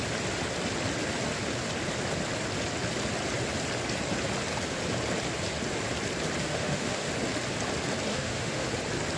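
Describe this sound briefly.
Shallow rocky stream rushing steadily over stones and small rapids, an even, unbroken water noise.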